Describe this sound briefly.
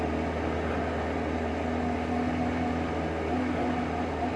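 Kawasaki Z H2 SE's supercharged inline-four engine running at low road speed.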